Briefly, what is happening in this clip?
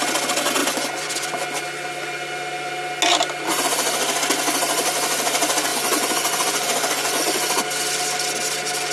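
Stiff-bristled brush scrubbing liquid adhesive remover into a boat's textured non-skid deck: continuous back-and-forth scrubbing.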